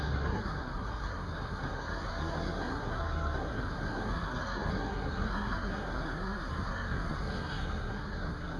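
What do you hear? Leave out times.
Street traffic.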